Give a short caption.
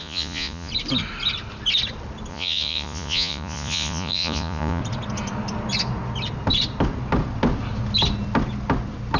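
Lovebirds in their cage chirping over and over.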